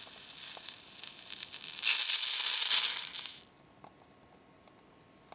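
Water poured from a tiny ceramic teapot into a hot miniature saucepan. It hisses loudly for about a second and a half, starting nearly two seconds in, then dies away. Before the pour, faint crackling comes from the pan.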